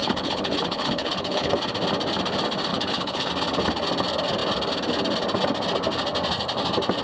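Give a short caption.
16 mm scale garden railway train running along the track, heard from on board: a steady, rapid mechanical clatter of the running gear and wheels on the rails.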